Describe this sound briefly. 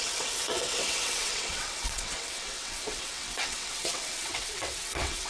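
Mutton and potato curry sizzling in oil in a pot while a plastic slotted spoon stirs it, at the bhuna stage where the meat and masala are fried down. A steady sizzle with scattered scrapes and knocks from the spoon against the pot.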